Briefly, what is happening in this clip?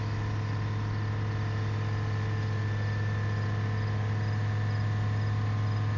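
Mobile crane's diesel engine running steadily.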